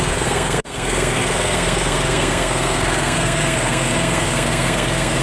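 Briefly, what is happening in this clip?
Small motorboat's engine running steadily under way, a fast, even chugging.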